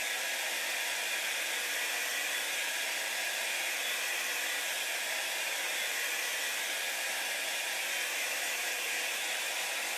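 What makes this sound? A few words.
hair dryer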